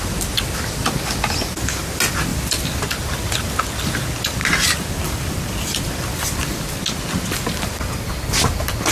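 Eating sounds: a metal spoon clicking against a steel plate and the mouth sounds of eating braised pork leg, heard as irregular short sharp clicks, the loudest about two, four and a half, six and seven seconds in.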